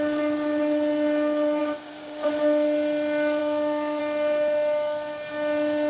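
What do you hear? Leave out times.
CNC wood router spindle running at a steady whine while its bit carves into a wooden panel.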